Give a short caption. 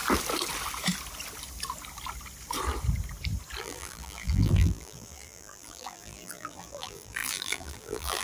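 Water splashing and sloshing in irregular bursts.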